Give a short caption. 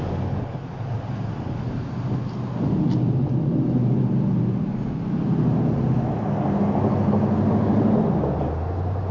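Road traffic at a busy street intersection: engines and tyres of passing cars swell and fade, with a couple of louder stretches as vehicles go close by.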